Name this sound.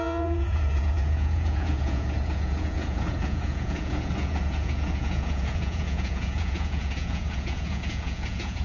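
freight train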